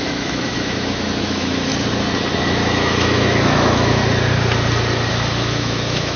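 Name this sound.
vehicle engine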